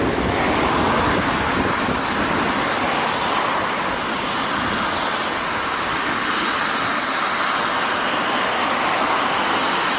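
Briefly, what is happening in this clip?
Helicopter on the ground with its turbine engine running and main rotor turning: a steady rush of rotor noise with a high turbine whine.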